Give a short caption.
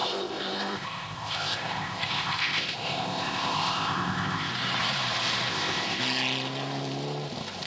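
Rally cars driven hard on a gravel stage: engines revving up and dropping back again and again with gear changes, over a haze of tyre and gravel noise.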